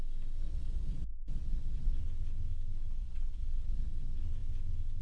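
Deep, steady low rumble of a horror-film sound-design drone, cutting out for a moment about a second in.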